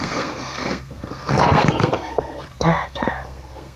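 A person whispering or breathing softly close to the microphone, in short breathy bursts about one and a half seconds in and again about three seconds in.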